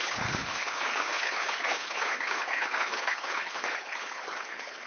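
Audience applauding: many hands clapping together, starting all at once and beginning to thin out near the end.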